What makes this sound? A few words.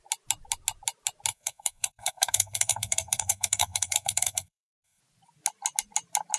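clicking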